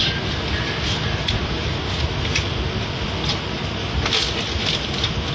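Automatic tunnel car wash equipment running: a steady hiss and rumble with scattered sharp clicks and knocks, the loudest about four seconds in.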